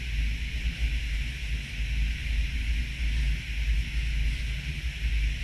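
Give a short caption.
Steady background hiss with a low, uneven rumble underneath; no distinct events stand out.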